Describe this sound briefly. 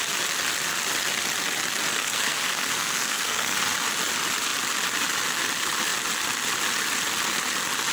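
Heavy rain falling steadily, mixed with the rush of floodwater running along the lane, an even, unbroken hiss.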